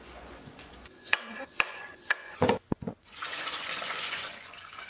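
A few sharp knocks and scrapes as a metal plate scoops flour out of a plastic tub, then water poured from a bowl over cut potatoes in a steel pot, a steady splashing pour of about two seconds.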